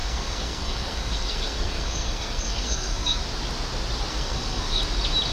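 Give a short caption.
Outdoor breeze ambience: steady wind rumble on the microphone, with faint short bird chirps now and then.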